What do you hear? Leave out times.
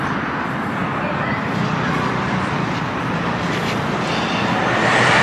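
A single-decker bus drives past amid street traffic.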